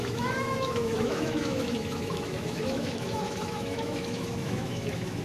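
Water steadily pouring and trickling into a koi pool, with a low steady hum beneath it.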